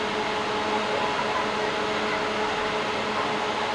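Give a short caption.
Steady mechanical whir with a constant hum of several steady tones, typical of the small motor of a rotating display turntable.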